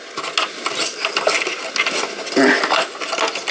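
Scattered small clicks and taps of circuit boards and their wiring being handled and pressed back into a metal avionics chassis.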